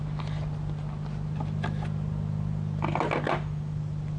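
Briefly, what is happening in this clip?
Scattered metal clicks and clinks of a socket wrench being fitted to a 10 mm bolt and worked.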